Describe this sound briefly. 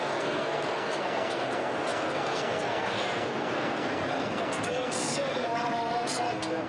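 Dirt-track modified race cars' V8 engines running at speed as the field laps the oval, a steady, loud engine noise with pitches that rise and fall as cars pass.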